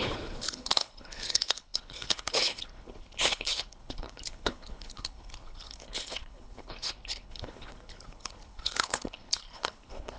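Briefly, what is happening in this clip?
Close-miked crunching, biting and chewing of mala-spiced chicken pieces on the bone, a series of sharp, irregular crunches.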